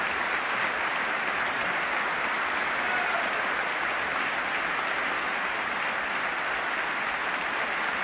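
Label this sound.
applause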